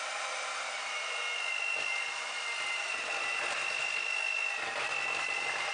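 Electric hand mixer running steadily, its beaters churning through flour in a bowl, with a high motor whine.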